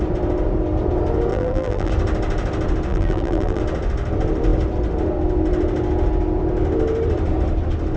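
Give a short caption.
Steady running noise inside a moving Amtrak passenger train: a low rumble from the wheels on the rails under a steady hum.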